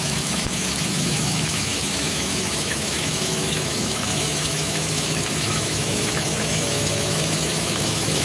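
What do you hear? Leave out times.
Chicken pieces frying in oil in a pan, a steady sizzling hiss, freshly put in to fry.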